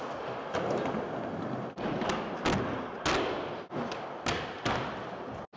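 Skateboard wheels rolling on concrete, with several sharp smacks of the board hitting and landing. The sound breaks off abruptly a few times.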